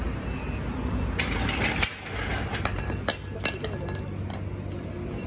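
Metal clinks and clanks from a hydraulic floor jack being lowered and pulled out from under a motorcycle. The sharpest clanks come in the middle, over a steady low background rumble.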